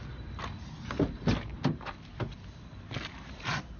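A quick run of about six knocks and clunks, the loudest a little over a second in, as a car door is opened and someone climbs into the driver's seat.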